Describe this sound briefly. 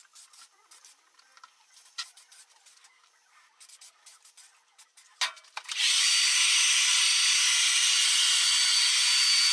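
A few light handling clicks and taps.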